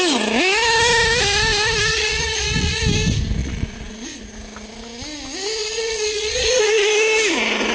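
Nitro RC truck's small two-stroke glow engine driving in full-throttle runs, its high buzzing note dropping to idle between runs and rising again. It is quieter for a couple of seconds around the middle, and drops to idle just before seven and a half seconds in before revving up again.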